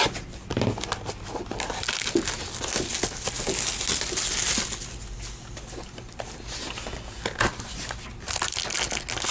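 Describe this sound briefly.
Trading card hobby box opened by hand: cardboard and wrapping torn, and foil card packs crinkled and ripped open, in irregular bursts.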